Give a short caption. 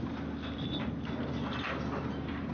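Steady low engine drone.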